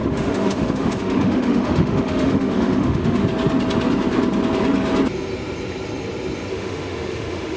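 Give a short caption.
The drive of a rotary tyre pyrolysis reactor, an electric motor turning a belt pulley, a reduction gearbox and the reactor's ring gear, running with a steady whine and irregular metallic knocks and clanks.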